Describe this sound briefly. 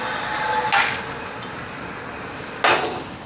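Dynamics carts rolling along a lab track with a few light clicks.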